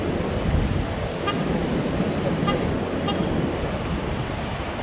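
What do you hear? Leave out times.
Wind rumbling on the microphone over the steady wash of ocean surf.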